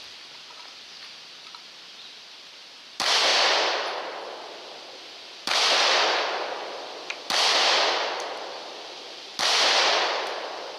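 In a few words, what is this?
pistol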